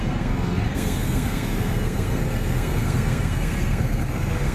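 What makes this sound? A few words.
garbage truck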